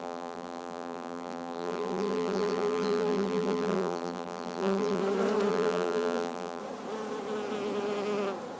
2 foraging bees
deux abeilles noires butinent des fleurs de bruyères en gros plan.
l'une et l'autre, parfois ensemble.
En fond sonore le bruit typique de la congrégation des mâles.
On entend les ajoncs craquer au soleil et quelques oiseaux.
Ile de Groix, Bretagne, France, été 2021
On peut écouter le son de la congrégation des mâles ici:
recorded withe Schoeps cmc6 mk41
recorded on Sounddevice 633
Two black bees (apis mellifera mellifera)are foraging, close up.
Background are flying lots of male bees. Birds, furze cracking at the sun
abeille, bee, beekeeping, bees, britany, butineuse, buzz, buzzing, groix, insect, insects, summer